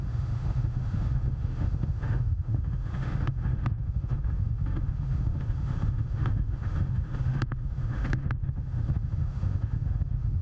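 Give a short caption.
Vehicle driving along a rough gravel track: a steady low rumble of engine and tyres, with a few sharp clicks.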